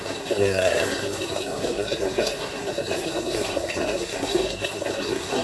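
Curry chicken simmering in a covered electric pot: a steady bubbling under the lid, with a continuous low hum underneath.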